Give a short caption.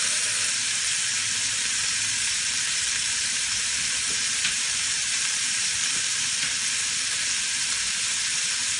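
Skillet of oil, spices, green onions and cilantro stems with a little water sizzling steadily on the stove, easing off slightly over time.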